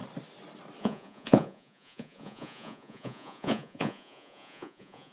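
A cardboard shoebox being handled and opened by hand: a string of separate knocks and rustles as the lid comes off, the loudest about one and a half seconds in.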